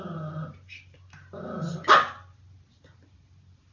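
Dog holding a long, low vocal note that stops about three-quarters of a second in, then a short build-up and one sharp bark about two seconds in.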